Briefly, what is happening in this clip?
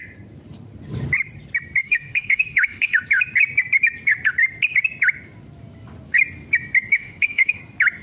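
Yellow-vented bulbul singing in long bouts of rapid, chattering, bubbling notes, one bout after another with short pauses between.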